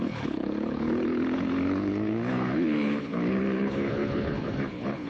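2023 Honda CRF250R's single-cylinder four-stroke engine revving as the dirt bike rides along, its pitch climbing to a peak about two and a half seconds in, then dropping and holding fairly steady.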